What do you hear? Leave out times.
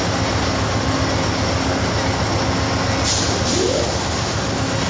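Amtrak Silver Star passenger cars rolling slowly past along the platform: a steady rumble of steel wheels on rail with an even hum underneath.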